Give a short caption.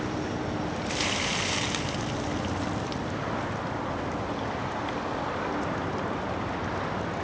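Steady outdoor wash of splashing fountain water mixed with road traffic running underneath.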